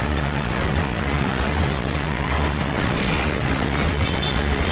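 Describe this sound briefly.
Distant city road traffic: a steady low rumble of many cars and buses.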